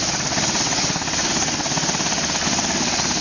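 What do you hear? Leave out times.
Navy MH-60S Knighthawk helicopter running on the ground with its rotors turning, before lift-off: a steady, loud mix of twin turboshaft turbine whine and rotor noise.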